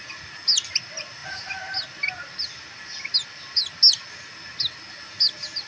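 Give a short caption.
Young black bantam chicks peeping.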